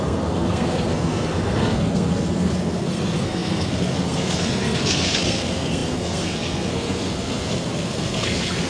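Lake water lapping and washing against the shore: a steady wash with scattered small splashes.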